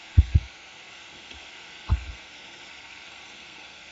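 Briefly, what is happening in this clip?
A few soft, low thumps over a steady background hiss.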